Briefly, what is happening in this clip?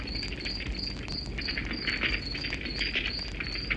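Wood fire crackling and popping with scattered sharp snaps.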